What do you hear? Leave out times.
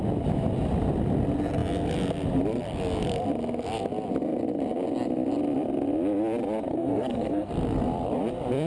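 Motocross bike engine heard close from a camera on the bike, revving up and falling back over and over as the rider accelerates and shifts along the track.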